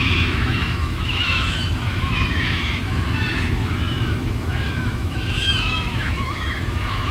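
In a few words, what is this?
chough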